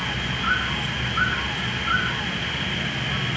Living Arts, Kagawong, ON, Canada - Octet - outdoor sound installation
Visually, the piece presents as eight SM58 microphones hanging from branches of a tree, in this case a cedar. The microphones are used 'backwards', as tiny speakers. The sounds heard are from the collection of William WH Gunn, early Canadian environmental sound recordist (provided courtesy of the Macaulay Library, Cornell University), and are all birdsongs recorded in various Ontario locations in 1951-52, including on Manitoulin Island. Periodically Gunn can be heard introducing a recording, and the recording follows. All the birdsongs are played back slowed down to 20% of their original speed.
Recorded with Zoom H2n placed under the tree.
Gore Bay, ON, Canada, 9 July 2016, 14:00